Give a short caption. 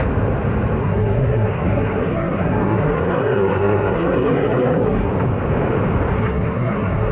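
Steady engine and road noise of a moving vehicle, heard from the vehicle itself, with a faint engine hum that shifts in pitch now and then as it drives in traffic.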